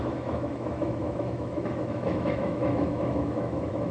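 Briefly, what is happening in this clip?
Live dark ambient ritual noise: a dense, steady rumbling drone over a low hum.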